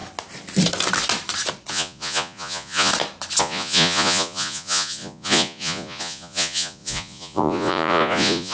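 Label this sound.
playing cards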